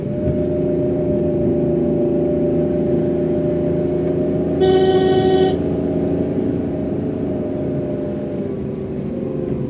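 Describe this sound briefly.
A vehicle's engine running steadily while climbing a winding mountain road, heard from inside the cabin.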